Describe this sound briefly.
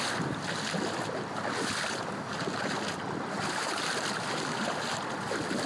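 Wind rushing over the microphone outdoors.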